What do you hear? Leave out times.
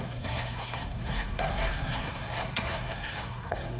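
Food frying in hot oil in a pan: a steady sizzle with scattered crackles and pops.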